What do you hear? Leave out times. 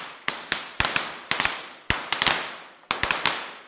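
A long string of firecrackers going off in a rapid, irregular crackle of sharp bangs, coming in dense clusters with brief let-ups, echoing in a large hall.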